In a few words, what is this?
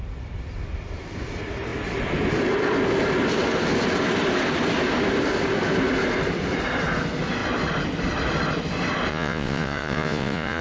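freight train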